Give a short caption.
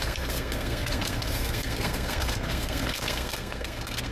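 Paper sandwich bag crinkling and rustling as a Popeyes chicken sandwich is unwrapped.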